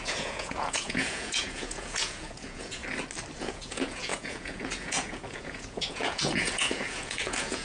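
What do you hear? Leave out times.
Close-miked eating: chewing with irregular wet mouth smacks and small clicks of food and utensils against plates.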